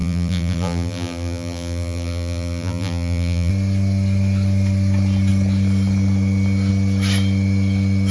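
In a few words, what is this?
electrical hum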